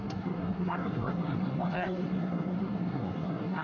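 Steady low hum of a city bus in motion, heard from inside the passenger cabin, with a few brief snatches of voice over it.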